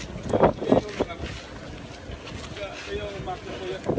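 Wind gusting on the phone's microphone, a low rumbling buffet loudest in the first second, with a faint voice speaking underneath.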